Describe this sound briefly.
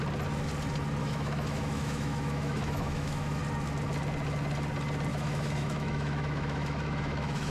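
Tractor engine running steadily under heavy load while its flail mulcher shreds thick, years-old blackberry bramble, the engine hum and the dense shredding noise together.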